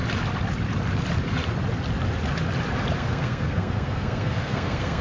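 Sea waves washing and breaking on a shore, a steady rush of surf with wind rumbling on the microphone.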